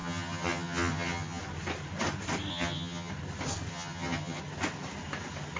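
A spatula knocking and scraping irregularly against the inside of a pressure cooker as greens and masala are stirred and sautéed, over a steady sizzle.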